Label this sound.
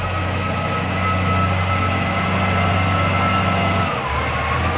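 wheel loader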